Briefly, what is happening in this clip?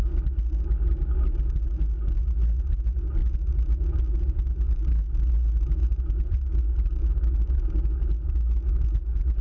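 Steady deep rumble of wind buffeting and road vibration picked up by a handlebar-mounted camera on a road bike climbing a paved hill.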